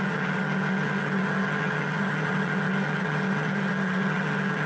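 Whirlpool Duet front-loading washer's drain pump running with a steady, unchanging hum as it tries to empty the tub; the drain pump assembly is clogged, so the water drains poorly.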